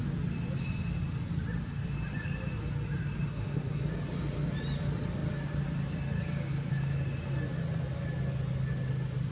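A steady low engine hum, like a motor vehicle idling, with faint thin high tones coming and going over it.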